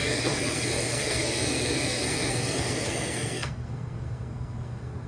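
Long draw on a Donner vape tank: a steady hiss of air and vapour pulled through the tank. It cuts off suddenly about three and a half seconds in.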